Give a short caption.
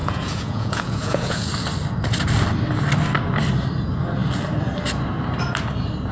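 Sheets of craft paper being handled and folded, giving soft scrapes and occasional crackles.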